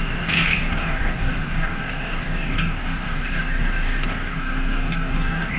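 Fishing boat's engine running with a steady low hum under a wash of water noise, broken by a few sharp knocks.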